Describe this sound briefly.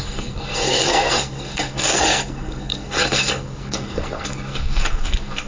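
A person eating instant jjajang noodles close to a microphone.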